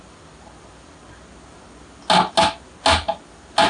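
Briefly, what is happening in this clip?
Marker pen writing on a small whiteboard.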